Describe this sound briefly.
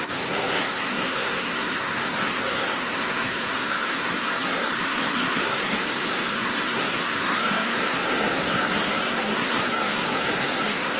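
00 gauge model trains running on the track: a steady whirr of the electric motors mixed with the rattle of wheels over the rails.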